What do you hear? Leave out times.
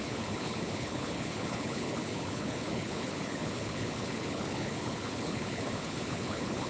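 Shallow stream water rushing over a rock ledge in a small rapid: a steady rush of whitewater.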